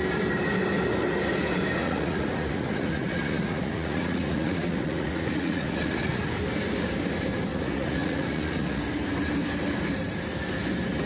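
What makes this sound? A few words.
freight train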